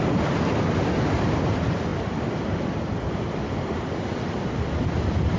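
Steady rush of wind and water aboard a sailing yacht under way, with wind rumbling on the microphone.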